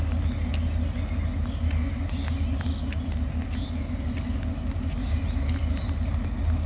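Diesel locomotive engine idling with a low, even throb, while small birds chirp faintly.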